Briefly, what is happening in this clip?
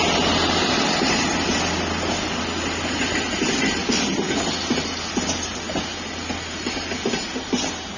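Passenger train coaches rolling past on the rails, wheels clicking over the rail joints.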